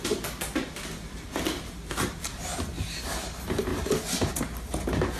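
Scattered soft clicks, taps and rustles close to the microphone as a hand moves about and reaches for a kitten, over a faint low hum.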